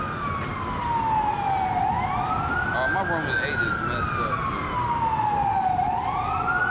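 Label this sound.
siren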